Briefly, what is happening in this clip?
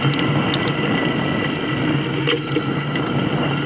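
A bicycle being ridden along a paved path, with a steady hum of riding noise.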